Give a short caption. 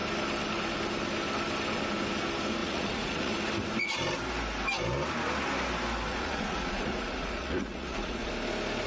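The 2.5-litre four-cylinder petrol engine of a 1981 UAZ 452 van running on a single SU carburettor, heard from inside the cab while the van is driven, its jet just set one flat richer. The engine note shifts a couple of times, with a few short knocks and rattles from the cab.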